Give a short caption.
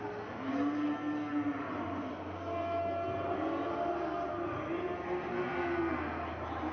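Cattle mooing: several low, drawn-out calls, one after another, over a steady low hum.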